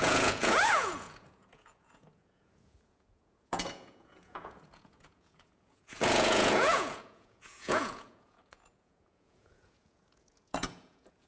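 Impact wrench hammering the two starter bolts loose with a 13mm socket, in two sets of short, loud bursts, each burst a couple of rapid pulses about a second long. Two sharp single knocks come in between and near the end.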